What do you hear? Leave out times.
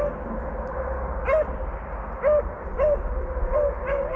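Beagles baying while running a rabbit.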